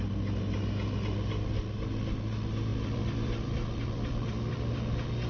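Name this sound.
gyrocopter engine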